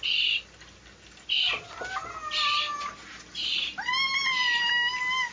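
Birds in a ceiling vent give short scratchy calls about once a second, while a house cat meows twice, the second meow longer, about a second and a half.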